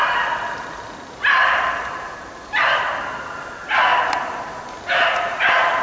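Hunting hounds baying while trailing a hare: about seven drawn-out bays in a row, each starting sharply and trailing off, two of them close together near the end.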